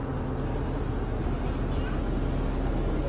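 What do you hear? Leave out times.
Inside a moving city bus: a steady low engine hum and road rumble, with faint passenger chatter in the background.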